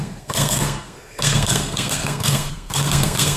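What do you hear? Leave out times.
Portable manual typewriter being typed on.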